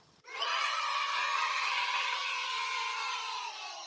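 A crowd of children cheering and shouting together. It starts about half a second in and fades out near the end.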